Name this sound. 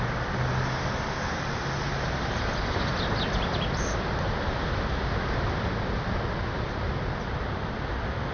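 sea surf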